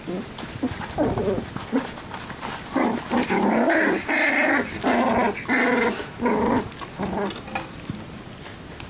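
Four-week-old puppies play-fighting, giving a string of short growls and yaps that are loudest and busiest about three and a half to four and a half seconds in.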